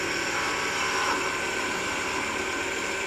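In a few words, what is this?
lathe drilling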